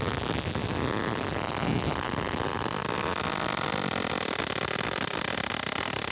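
Cheap high-voltage generator module arcing continuously between its two copper output wires: a loud, steady electrical hissing buzz of the spark discharge.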